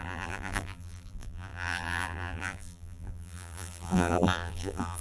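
A metal bottle opener scraping the scratch-off coating from a lottery ticket, in repeated rasping strokes about a second long.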